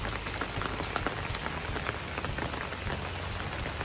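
Steady rain falling on wet paving stones, puddles and garden plants, with many individual drops splashing.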